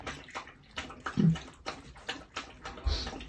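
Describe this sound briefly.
Two-week-old Nova Scotia duck tolling retriever puppies scrabbling and shuffling on a blanket in a plastic kiddie pool.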